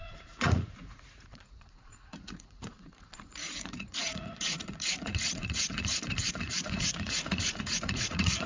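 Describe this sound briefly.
Socket ratchet wrench clicking as bolts on the seat bracket are tightened.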